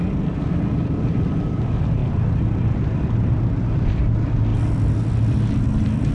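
Steady low rumble of a bicycle being ridden, with wind and road noise on the microphone, and one sharp click near the end.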